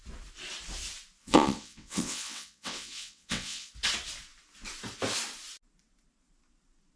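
Broom sweeping a hard cabin floor: about nine short sweeping strokes, the loudest near one and a half seconds in, stopping about five and a half seconds in.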